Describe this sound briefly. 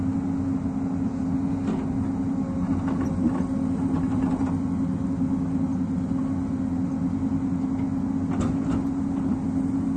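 Hyundai 220LC crawler excavator's diesel engine running steadily under load as it digs the hillside, with a few knocks of the bucket on rock and soil.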